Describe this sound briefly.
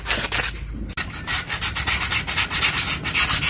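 Sandpaper rubbed by hand over a carved rosewood gourd in quick, uneven back-and-forth strokes.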